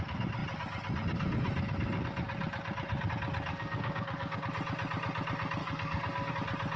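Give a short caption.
Hand tractor's single-cylinder diesel engine running steadily.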